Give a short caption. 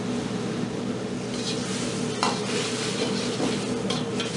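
Steel ladle stirring bubbling, sizzling sauce in a hot steel wok.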